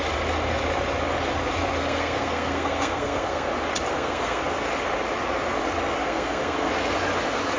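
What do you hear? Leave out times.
Bulldozer's diesel engine running steadily, with scattered sharp knocks through it.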